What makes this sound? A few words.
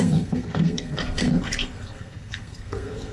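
Allen driver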